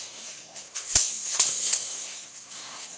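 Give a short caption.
Rapier blades striking and clicking against each other in irregular exchanges, with two flurries of rapid contacts, over a low murmur of onlookers' voices.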